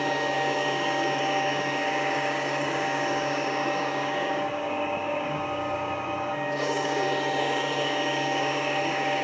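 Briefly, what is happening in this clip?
Tormach PCNC 1100 CNC mill used as a lathe: the spindle spins a chucked workpiece against a fixed high-speed-steel tool, running with a steady machine hum.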